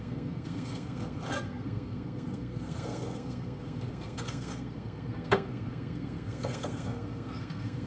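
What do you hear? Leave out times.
Metal pizza spatula scraping and clinking against the grill grates of a Yoder YS640 pellet cooker as pizzas are slid around and rotated, with scattered clinks.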